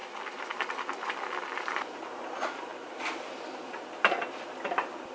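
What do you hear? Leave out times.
A pot of water bubbling on the stove.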